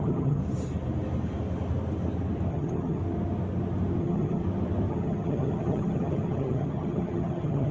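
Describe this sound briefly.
Volgabus-5270 city bus under way, heard from inside: steady engine hum and road noise.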